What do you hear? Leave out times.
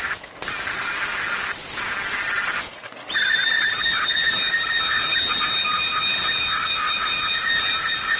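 Random orbital sander running on a hardwood tabletop with a high-pitched whine.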